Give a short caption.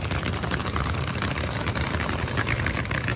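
Drag-racing dragster's V8 engine running steadily at a loud, fast-crackling idle.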